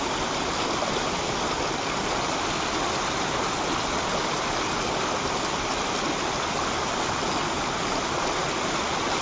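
Mountain stream rushing steadily over rocks below a small waterfall, a constant even wash of water sound.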